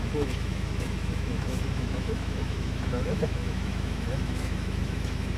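A steady, low engine hum runs throughout, under faint, indistinct voices.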